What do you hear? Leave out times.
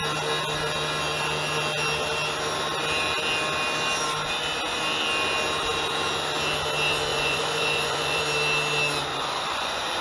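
Power tool running steadily with a continuous scraping, as a rotary wire brush scrubs rust off metal suspension parts. Its motor pitch shifts now and then with the load.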